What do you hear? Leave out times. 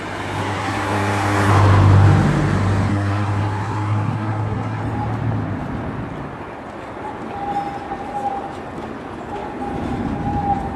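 Street traffic on a tram street: a vehicle drives close past.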